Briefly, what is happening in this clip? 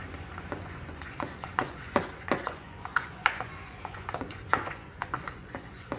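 A spoon stirring a thick spice paste in a ceramic bowl, the spoon clicking and scraping against the bowl at irregular intervals.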